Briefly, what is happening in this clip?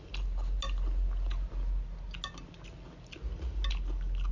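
Close-up mouth sounds of a person biting and chewing crunchy raw okra and spicy chicken-feet salad, with many wet clicks and crunches.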